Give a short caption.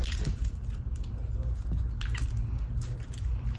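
Blue slime being kneaded and pulled in activator-coated hands, making soft sticky clicks and squelches at irregular intervals.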